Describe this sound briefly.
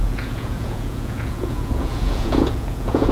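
Light handling noises as a plastic straw and a wooden ruler are moved on a glass tabletop: a few soft knocks and scrapes over a low steady room rumble.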